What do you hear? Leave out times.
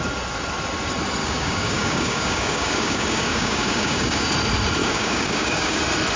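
GMC 3500 pickup's engine idling steadily with the hood open, a low rumble with a faint steady whine above it.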